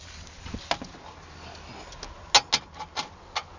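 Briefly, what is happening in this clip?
Cordless impact driver running in short bursts as it backs out the bolts of a car's plastic belly pan, with clicks and knocks in between.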